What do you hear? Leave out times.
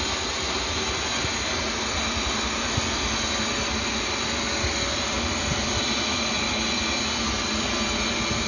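Robot vacuum cleaner running steadily as it drives and cleans, with a few brief knocks.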